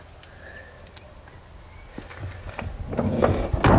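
A small hatchback's car door shut with one sharp thud just before the end, after a couple of seconds of building low rumble from wind and handling on the microphone.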